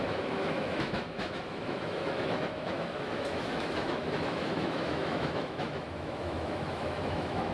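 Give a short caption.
Tokyu 8500 series electric train running at speed, heard inside a motor car: a steady rumble of wheels on rail.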